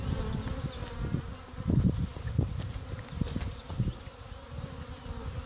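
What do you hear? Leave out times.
Insects buzzing, the sound swelling and fading irregularly, with a few faint ticks.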